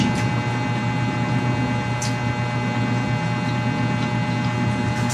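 Steady electrical hum with three brief, sharp mouth clicks spaced a couple of seconds apart: lip smacks from chewing food.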